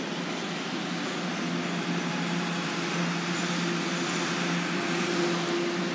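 Subway station noise: a steady rumble from trains, with a low, even electrical hum running under it.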